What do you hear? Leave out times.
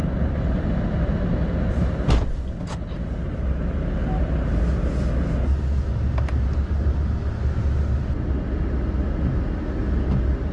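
Vehicle engine idling steadily, heard from inside the cab, with a few brief metallic clinks. After a short break the sound drops lower.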